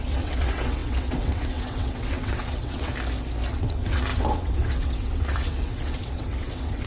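Chicken Alfredo spaghetti sizzling in a frying pan as it is tossed with tongs, with a few soft clicks of the tongs against the pan, the clearest about four seconds in.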